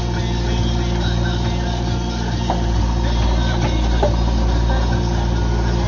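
JCB backhoe loader's diesel engine running steadily as the backhoe arm digs, scooping and lifting a bucket of earth out of a pit, with a couple of short faint knocks partway through.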